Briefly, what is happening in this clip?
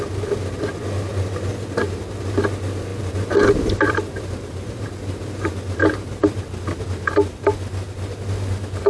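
Great tit pecking at seeds on a wooden feeder tray.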